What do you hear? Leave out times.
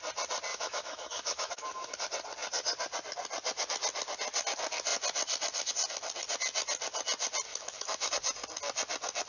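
Heavy rain pouring down, heard from under a shelter: a dense, fast, steady patter of drops.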